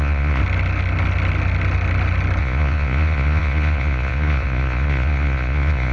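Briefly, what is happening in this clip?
Motorboat engine running steadily under way, with a steady low hum, over the rush of water from the wake.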